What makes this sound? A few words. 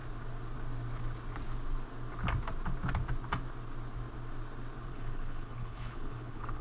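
computer keyboard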